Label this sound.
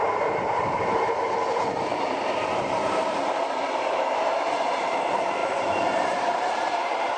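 train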